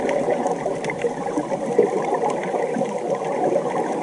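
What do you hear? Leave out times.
Steady, muffled underwater hum with a constant tone, typical of a hookah diving air compressor running at the surface, heard through the water along with a churning, bubbling wash.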